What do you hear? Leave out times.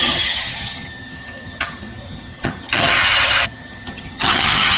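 Small handheld power tool run against the sheet metal at the car's fender in three bursts.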